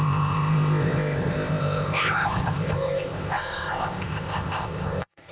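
Car cabin noise: a loud, steady engine drone over road rumble. A voice calls out in a few rising-and-falling cries around the middle, and the sound cuts off suddenly shortly before the end.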